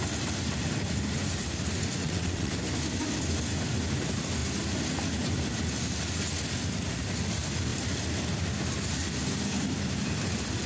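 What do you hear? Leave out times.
Class 66 diesel-electric freight locomotive passing close by.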